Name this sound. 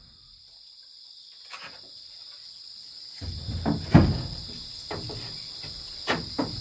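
hammer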